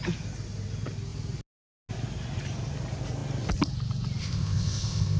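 A motor vehicle engine running with a steady low hum that grows louder near the end, with a few light clicks over it; the sound cuts out for about half a second one and a half seconds in.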